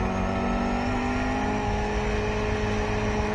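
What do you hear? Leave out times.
Nissan Sentra race car's four-cylinder engine heard from inside the cabin, pulling hard under full throttle with its pitch rising.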